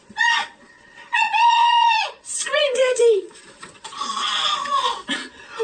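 A woman's voice making long, drawn-out wailing cries with short breathy sounds between them: mock crying, acted for a storybook reading.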